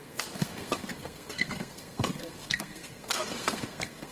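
Badminton rackets striking the shuttlecock in a fast men's doubles rally, a sharp hit about every half second, with short high squeaks from the players' shoes on the court.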